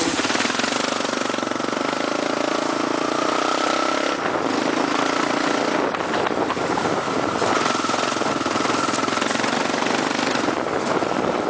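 Quad bike (ATV) engine running steadily as it drives over rough grassland, its pitch shifting slightly as the throttle changes.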